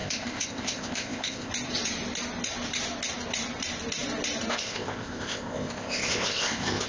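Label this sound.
batter dispenser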